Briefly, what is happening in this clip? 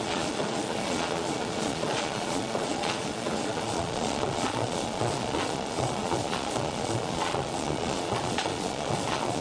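Steamship's 800 hp triple-expansion steam engine running steadily under way, its cranks, connecting rods and valve gear working with a regular, rhythmic mechanical clatter and knocking.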